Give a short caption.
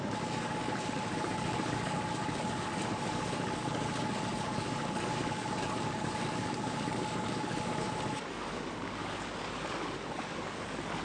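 Small sailing yacht motoring along.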